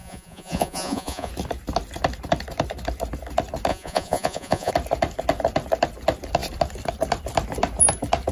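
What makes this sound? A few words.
stirring stick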